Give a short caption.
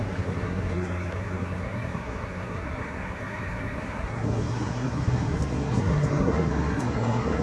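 Road traffic on a city street: cars driving past.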